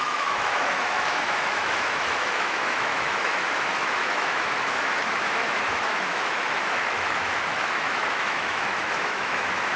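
Large concert-hall audience applauding, the clapping swelling within about a second of the final orchestral chord dying away, then holding as a steady, dense ovation.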